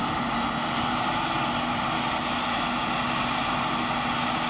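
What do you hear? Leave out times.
Claas Jaguar 870 self-propelled forage harvester running while chopping maize, a steady heavy machine drone with steady whining tones.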